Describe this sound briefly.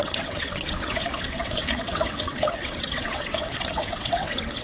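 Aquarium water trickling and bubbling steadily, a dense crackle of small splashes.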